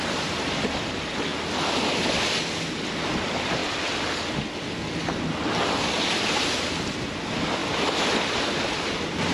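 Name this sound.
waves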